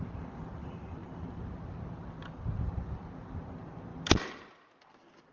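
Daisy PowerLine 880 multi-pump pneumatic air rifle firing once, about four seconds in: a single sharp crack that dies away quickly. Before the shot there is a low rumble of wind on the microphone.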